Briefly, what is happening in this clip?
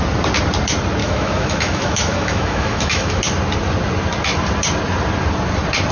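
Handheld batter dispenser and cast-iron taiyaki molds clicking and clacking as batter is dropped into the fish-shaped molds.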